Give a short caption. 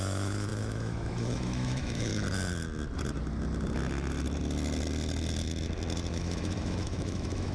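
Motorcycle engine heard from the bike: it slows, pulls away and eases off, runs low through a turn.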